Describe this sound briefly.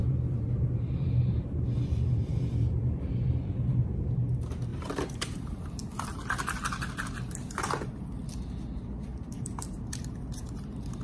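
Water running in several short spells.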